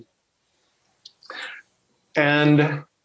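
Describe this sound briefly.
Speech only.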